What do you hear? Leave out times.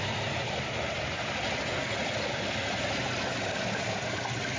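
Supercharged V8 of a blown drag-built Corvette Sting Ray idling loudly as the car rolls slowly.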